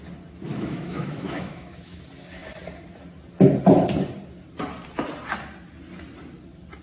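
Handling of a rigid cardboard shoe box: a soft rubbing as the fitted lid is drawn off, a louder knock about three and a half seconds in and a smaller one a second or so later, then faint light paper handling near the end.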